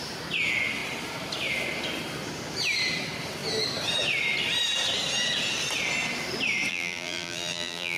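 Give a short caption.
Forest background with a short, high call that drops sharply in pitch and levels off, repeated about twenty times at uneven intervals, some close together in runs, with a few faint clicks.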